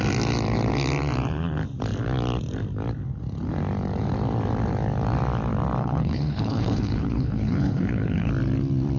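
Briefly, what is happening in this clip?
Off-road dirt bikes racing away from a mass start at full throttle, engines revving up and down through the gears, with one bike passing close to the microphone.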